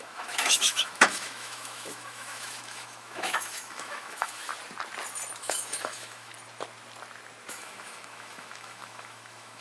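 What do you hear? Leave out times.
A golden retriever moving about close by on gravel, with scattered crunches and clicks.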